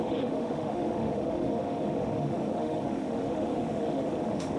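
Steady rushing noise with a low hum, and a single light tap near the end.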